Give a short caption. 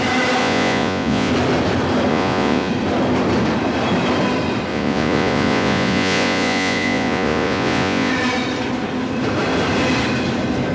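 Double-stack intermodal freight cars of a BNSF train rolling past close by: a loud, steady rumble and rattle of steel wheels on rail, with short high wheel squeals coming and going.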